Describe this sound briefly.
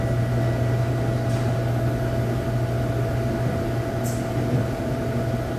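Steady low electrical hum with hiss and a faint high tone, with a few faint ticks.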